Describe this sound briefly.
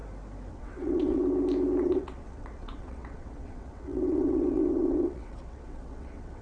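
Smartphone ringback tone of an outgoing call waiting to be answered.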